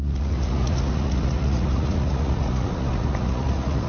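Steady rushing noise of a large fire burning through buildings and vehicles, with scattered small crackles and a low steady hum underneath.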